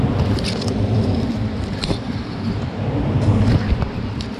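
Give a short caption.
A steady rushing noise throughout.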